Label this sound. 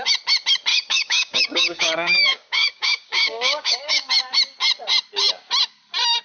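rail call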